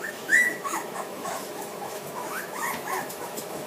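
Newborn blue pit bull puppies squealing: one loud rising squeal about half a second in, then a string of fainter short squeaks.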